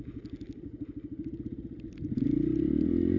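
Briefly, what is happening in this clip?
Honda CRF150F dirt bike's single-cylinder four-stroke engine running at low revs with a fast, even beat.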